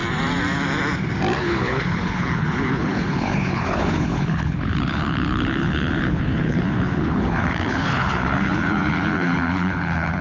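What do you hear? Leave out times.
Several motocross dirt bikes riding around a track, their engines revving up and down continuously as they accelerate and pass.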